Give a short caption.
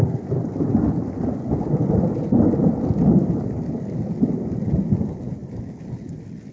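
Thunder rumbling.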